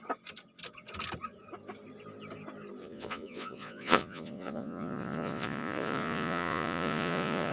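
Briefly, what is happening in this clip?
Scattered light clicks and knocks.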